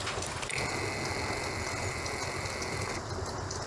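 Camera zoom motor: a click, then a steady high whine for about two and a half seconds that cuts off suddenly, over faint rain patter.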